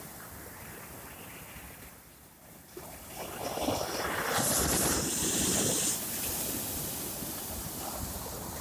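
Small waves breaking and washing up a sandy beach, a steady surf rush that swells loudest about halfway through.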